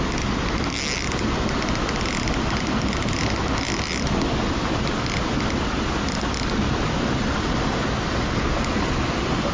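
Fishing reel clicking in short bursts several times in the first half as a hooked fish pulls line, over steady wind noise.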